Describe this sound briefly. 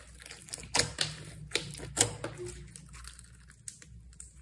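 Slime being squished, pressed and stretched by hand, giving spells of sticky crackling and clicking with quieter pauses in between.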